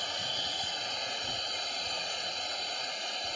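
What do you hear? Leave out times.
A CNC router's 4.5 kW HQD spindle running at speed while its bit carves into a wooden block, giving a steady high hiss and whine that keeps up throughout.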